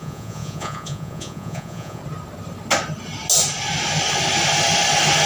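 A few small clicks, then a sharp click about three seconds in as an electric kettle is switched on at the wall socket, followed by a steady hiss that slowly grows as the kettle starts to heat.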